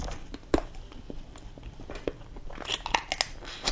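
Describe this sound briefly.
Thin, crisp boiled crab shell cracked apart by hand and the crab meat chewed, close to the microphone.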